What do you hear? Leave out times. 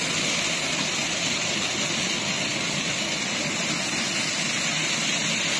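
Automatic tunnel car wash running.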